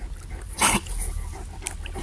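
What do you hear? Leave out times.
Dogs wading and swimming through shallow lake water, sloshing and splashing.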